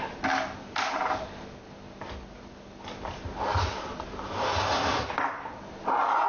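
Salt being poured into water in several hissing rushes, among clicks and knocks of containers being handled; the loudest rush comes near the end.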